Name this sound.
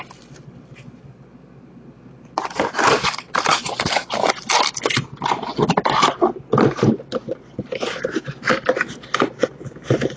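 card packs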